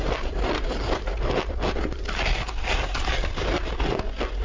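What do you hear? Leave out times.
Close-miked biting and chewing of powdery refrozen ice: a dense, irregular run of crisp crunches and squeaky crackles as the blocks break between the teeth.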